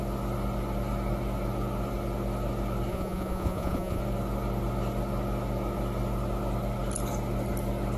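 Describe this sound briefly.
Steady low hum.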